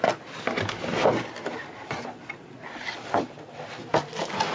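Cardboard shoe box being opened by hand: a string of light knocks and scrapes of cardboard, with one sharper knock about a second in and a soft rustle of paper near the end.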